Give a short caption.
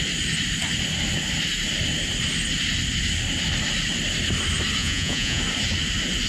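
A steady, unbroken chorus of night insects, crickets and similar, with a couple of faint knocks.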